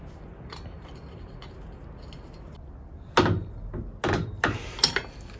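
A few sharp metallic clicks and knocks of steel parts, as a bicycle crank arm is fitted onto the bottom bracket axle. They start about three and a half seconds in and come over roughly two seconds, after a quiet stretch.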